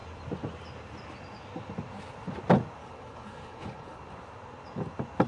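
Wooden Langstroth hive boxes and parts being handled and set in place: a series of dull wooden knocks, the loudest about three seconds in and three quick ones near the end.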